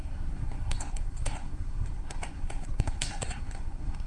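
Computer keyboard being typed on: a string of irregular, quick key clicks, over a faint steady low hum.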